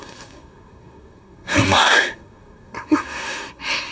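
A person's breathy sigh about two seconds in, followed by a few fainter breaths near the end.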